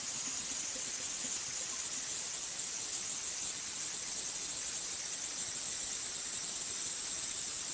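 Flow waterjet cutter's jet hissing steadily as it cuts a section from a metal specimen. It is a loud, high hiss that starts abruptly a moment in and cuts off suddenly near the end.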